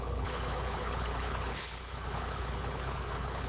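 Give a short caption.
Water gushing from a mobile pump's discharge hose into a flooded street gutter over a steady low engine hum.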